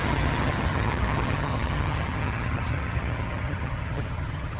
cologne, weiden, lenau-hoelderlinstrasse, gang unter bäumen
nachmittags in einfamilienhaussiedlung, ein luxus pkw startet, gang durch regennassen weg unter bäumen, hundespaziergänger, schritte auf matschigem grund
soundmap nrw - social ambiences - sound in public spaces - in & outdoor nearfield recordings
13 September, ~15:00